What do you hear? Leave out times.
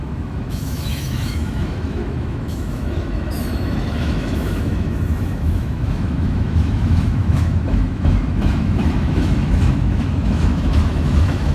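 Double-stacked container well cars of a freight train rolling past close by.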